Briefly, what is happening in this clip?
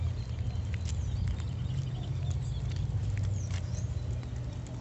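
Two leashed dogs walking on a concrete sidewalk: scattered light clicks and taps of paws and claws at an irregular pace, over a steady low rumble.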